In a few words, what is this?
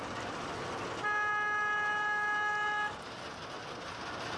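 horn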